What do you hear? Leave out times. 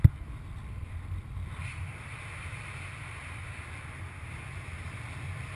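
Airflow buffeting the microphone during paraglider flight.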